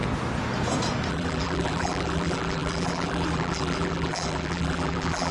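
Dairy milking machine running: a steady mechanical hum and hiss, with sharp clicks about once a second.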